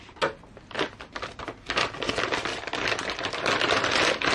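Clear plastic parts bags crinkling as they are handled, with scattered light clicks at first that turn into a denser, continuous crinkling from about one and a half seconds in.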